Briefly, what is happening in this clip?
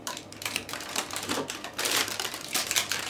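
Sheets of baking parchment crinkling and rustling as they are handled and peeled away from a baked pie.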